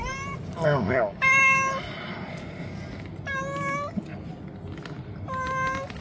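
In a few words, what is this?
cat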